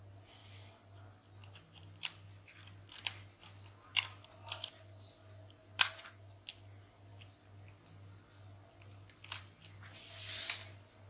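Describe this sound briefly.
Scattered small clicks and taps of a precision screwdriver and tiny screws against the plastic and metal frame of a Huawei Y7 Prime phone being taken apart.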